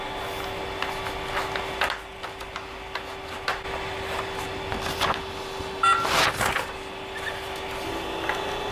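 Creality CR-10S Pro 3D printer humming steadily from its fans, with paper rustling and light clicks while the bed is levelled by hand; the loudest rustle comes about six seconds in. Near the end a second, lower whine joins for about three seconds as the stepper motors carry the print head to the next levelling point.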